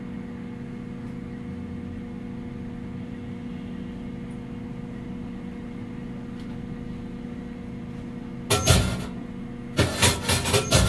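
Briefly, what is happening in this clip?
Cabin sound of a Golden Dragon Astar electric city bus under way: a steady hum from the electric drive and the road.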